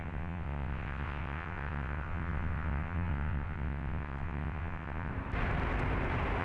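Jet airliner engines: a steady, loud roar with hiss, which suddenly gets louder and brighter about two-thirds of the way in.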